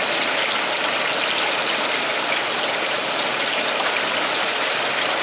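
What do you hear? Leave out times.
Running water trickling and splashing steadily in a home garden pond.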